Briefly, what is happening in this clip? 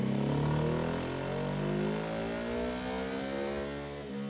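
Ducati Hypermotard 950 SP's 937 cc L-twin, breathing through a titanium VanDemon full exhaust system, running under load on a dyno.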